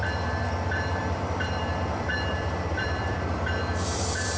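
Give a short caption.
SunRail diesel locomotive sounding a few short horn blasts.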